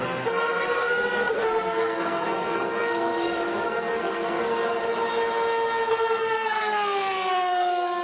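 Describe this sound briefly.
Formula 1000 open-wheel race car's 1000cc motorcycle engine running at high revs, holding a steady high pitch.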